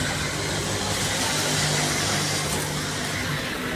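Steady engine-like hum of carnival ride machinery, heard from a rising Ferris wheel seat, with a rushing hiss that swells in the middle.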